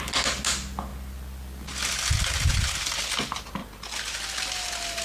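Thin plastic water bottle being capped by hand with a few clicks, then shaken, its walls crinkling with irregular small ticks as rosin crumbs dissolve in solvent to make liquid soldering flux.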